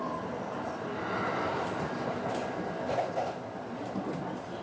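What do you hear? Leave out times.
Kintetsu 9020 series electric train running, heard from inside the car: a steady rumble under the whine of its Mitsubishi IGBT-VVVF inverter and traction motors.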